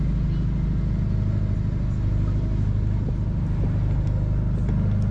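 An engine running steadily on the fishing boat, a low even drone. A couple of sharp clicks sound near the end.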